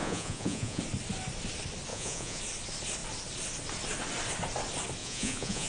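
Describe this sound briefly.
Writing on a lecture board.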